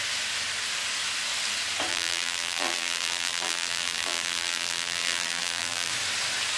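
Kway teow noodles with oysters and egg sizzling steadily in a hot oiled non-stick wok. A silicone spatula turns them in four short strokes between about one and a half and four seconds in.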